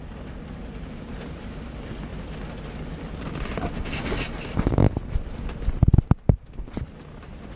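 Steady low rumble with wind noise on the microphone, inside a car with rain on the windshield, broken about four and a half to six and a half seconds in by a run of heavy thumps and knocks.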